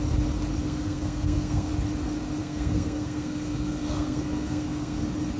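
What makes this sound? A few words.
hum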